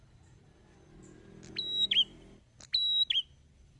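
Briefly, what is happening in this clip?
Caged tailorbird calling.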